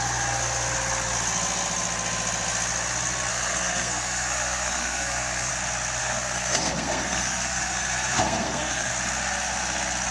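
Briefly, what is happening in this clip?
Small ride-on loader tractor's engine running steadily as the machine drives and works its grapple, its note shifting a couple of times.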